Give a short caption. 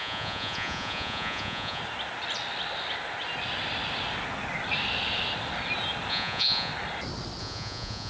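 Several wild birds chirping and calling, a few short calls at a time over steady outdoor background noise.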